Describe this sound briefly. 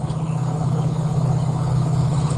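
Diesel locomotive (WDP-4, EMD two-stroke V16) approaching under power: a steady, low, fast-throbbing engine drone that grows gradually louder as it nears.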